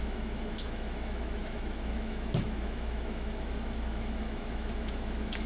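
Steady low hum, with a few light clicks and one sharp knock about two and a half seconds in as a rotary tattoo machine is set down on the bench and a pen-style machine picked up.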